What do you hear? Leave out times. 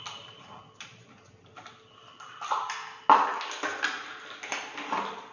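Light clinks and knocks of a steel teaspoon and small kitchen containers being handled on a tabletop.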